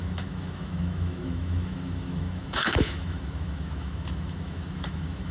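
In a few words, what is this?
air rifle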